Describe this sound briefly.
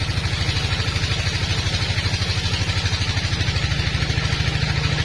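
Sawmill bandsaw running steadily, a low mechanical hum with rapid fine pulsing throughout.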